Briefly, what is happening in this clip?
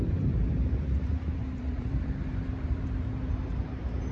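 Street traffic: cars and vans driving past.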